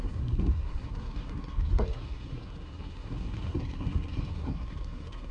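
Uneven low rumble of wind buffeting the microphone while a fish is landed in a landing net, with a single sharp knock about two seconds in.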